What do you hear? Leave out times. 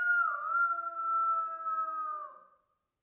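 A man imitating a rooster's crow with his voice.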